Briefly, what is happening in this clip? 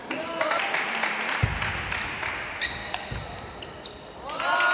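Table tennis rallies: the plastic ball clicking sharply off the bats and the table in quick runs of hits. The sound cuts abruptly a few times as the edit jumps between points.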